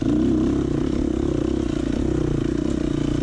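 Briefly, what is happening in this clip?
Dirt bike engine running at a steady throttle while riding a rough dirt trail, with occasional knocks and rattles from the bike over the bumps.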